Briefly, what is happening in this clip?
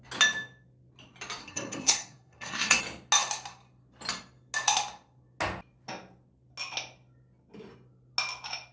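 Glass tumblers and dishes clinking and knocking as they are lifted out of a dishwasher's wire racks and set down on a countertop: a long irregular string of clinks, some with a short glassy ring, over a low steady hum.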